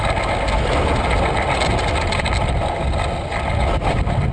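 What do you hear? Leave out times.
Wind rushing over a handlebar-mounted camera and road noise from a moving bicycle, with many short rattling clicks and knocks.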